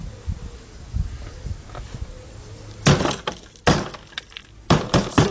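Rusted steel of a VW Beetle chassis floor pan being broken away, with a few sharp cracks and knocks in the second half as corroded metal gives way.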